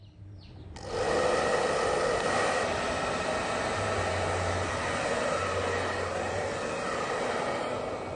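Handheld electric hair dryer switched on: it spins up over about a second, then runs steadily, blowing a loud rush of air with a steady whine, easing off a little near the end.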